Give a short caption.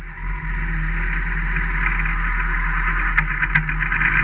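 Open-wheel race car engine running hard on track, picked up by an onboard camera, its pitch stepping with gear changes and throttle.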